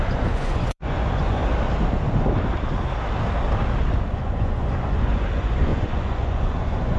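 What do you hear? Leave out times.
A vehicle running along a road, a steady rumble with wind buffeting the microphone.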